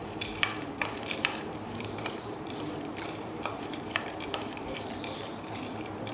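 Metal spoon stirring peanuts, chopped onion and herbs on a plate, with irregular clinks and scrapes of the spoon against the plate.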